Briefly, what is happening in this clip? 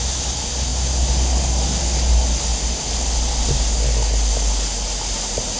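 Steady hiss of steam from a live-steam model engine and its gas-fired Stuart 504 boiler plant, with a low rumble underneath.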